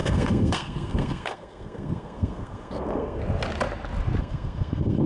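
Skateboard wheels rolling on concrete, with several sharp clacks of the board striking the ground and ledges.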